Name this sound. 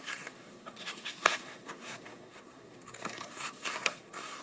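scissors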